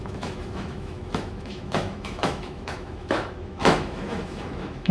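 Plastic cling wrap crackling in a series of short crinkles, about every half second, as hands stretch and press the film down over a fleece blanket.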